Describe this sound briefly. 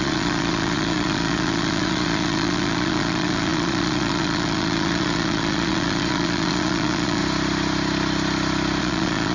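Small gasoline engine of a homemade band sawmill running at a steady speed, driving the band blade through a palm stump.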